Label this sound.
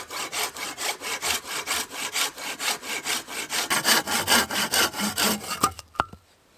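hand saw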